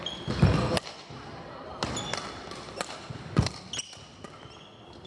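Badminton rally in a large hall: a string of sharp racket-on-shuttlecock hits, roughly one a second. Two heavy thuds of feet landing on the wooden court are the loudest sounds, and there are short high shoe squeaks.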